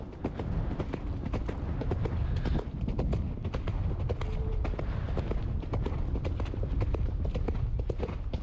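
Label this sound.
horse hooves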